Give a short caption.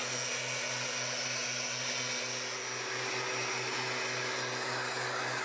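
Backpack mist blower's small two-stroke engine running steadily at high speed, with the hiss of the air blast from the blower tube.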